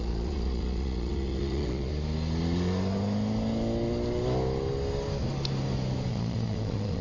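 Suzuki Hayabusa's inline-four engine accelerating hard, its pitch climbing steadily for about five seconds, then dropping at an upshift about five seconds in and running on at lower revs.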